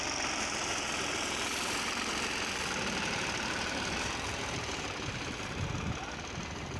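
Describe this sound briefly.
New Holland 3630 tractor's diesel engine running.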